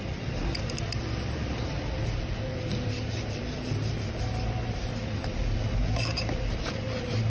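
Gloved hands rubbing and handling a threaded oil filter housing cap against a shop rag, with a cluster of light clicks about half a second in and another about six seconds in, over a steady low hum.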